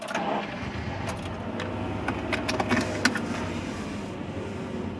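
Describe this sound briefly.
Keys jangling and clicking inside a car.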